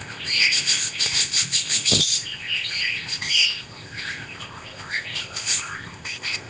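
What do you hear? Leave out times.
Budgerigars chattering with short chirps and squawks throughout.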